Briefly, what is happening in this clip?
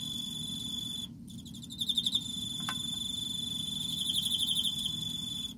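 Emma field cricket (Teleogryllus emma) stridulating.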